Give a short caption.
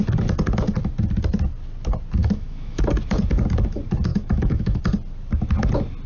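Fast typing on a laptop keyboard.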